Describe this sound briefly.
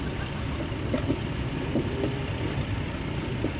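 Motorcycle engine idling: a steady low rumble, with a few faint clicks.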